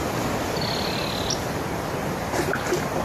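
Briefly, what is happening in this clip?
Paddle strokes splashing faintly as a packraft is paddled through calm water.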